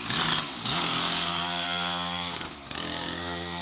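Mini moto dirt bike's small engine revving: its pitch dips and rises twice in the first second, then holds steady, with a brief drop in revs just before three seconds.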